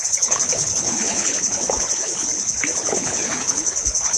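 People wading through shallow water, their legs sloshing and splashing irregularly, under a steady high-pitched drone of insects.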